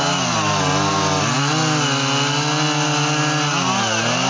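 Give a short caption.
Two gasoline chainsaws running at once while cutting through fallen tree trunks, each engine's pitch rising and falling repeatedly as it revs and loads up in the wood.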